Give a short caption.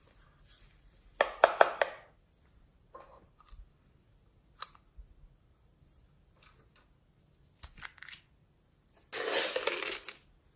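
Small plastic slime tubs being handled and opened by hand, their lids worked off: several bursts of crackling, rustling plastic with small clicks between.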